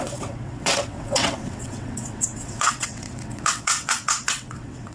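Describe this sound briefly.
Pink plastic toy stethoscope being handled and put together.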